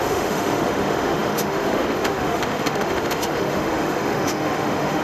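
Metal lathe running with a centre drill in the tailstock drill chuck cutting a centre hole into the end face of a spinning metal blank: a steady machine hum with a few light scattered clicks.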